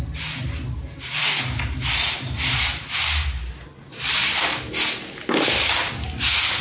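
Straw broom sweeping dirt across a rough concrete floor in brisk swishing strokes, about ten in all, a little faster than one a second.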